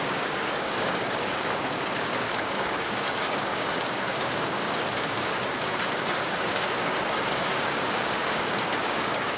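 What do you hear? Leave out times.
Steady rain.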